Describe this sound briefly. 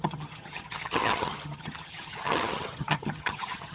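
Water bailed out of a muddy ditch with a plastic bucket.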